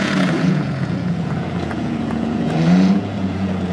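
Several demolition derby car engines idling and revving, their pitch rising and falling, with a louder rev about two and a half seconds in.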